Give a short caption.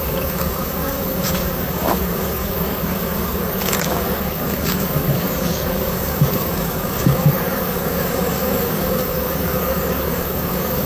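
Swarm of honeybees buzzing around an opened Layens hive, a steady hum. A few short sharp knocks come through.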